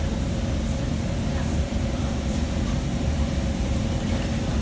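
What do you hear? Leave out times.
Inside a C151 metro car as it slows into an underground station.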